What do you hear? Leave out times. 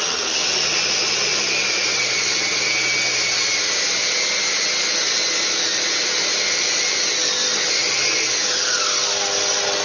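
A few sharp knocks from handling.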